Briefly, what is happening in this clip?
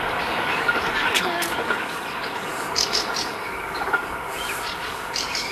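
Distant passenger train rolling away along the track, its noise slowly fading, with birds chirping over it.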